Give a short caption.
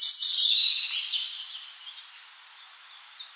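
Small songbirds chirping and singing in repeated bursts of high, quick notes and trills, over a faint steady hiss; the sound is thin, with no low end.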